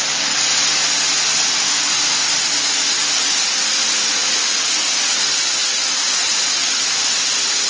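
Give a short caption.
Atlas Copco GA 315 VSD FF oil-injected rotary screw air compressor running under load at about 7 bar outlet pressure: a steady, loud rushing hiss, with a few faint hum tones underneath that shift slightly in pitch.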